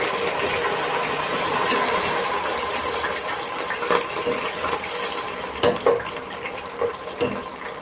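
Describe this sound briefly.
Arrowroot sticks deep-frying in hot oil: a loud sizzle starts suddenly as they go in and slowly dies down, with scattered pops and crackles.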